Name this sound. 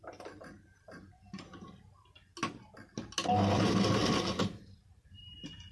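sewing machine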